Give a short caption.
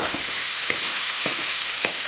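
Small minced-meat meatballs and onion sizzling in oil in a Teflon frying pan, stirred with a wooden spoon that knocks and scrapes against the pan.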